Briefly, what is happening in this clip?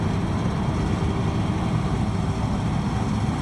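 Case IH 7230 combine harvester running in a wheat field: a loud, steady drone of its engine and machinery.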